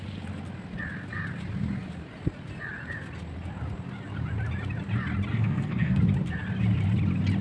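Short bird calls, mostly in quick pairs, repeating every second or two over a steady low rumble that grows louder in the second half, with one sharp click about two and a half seconds in.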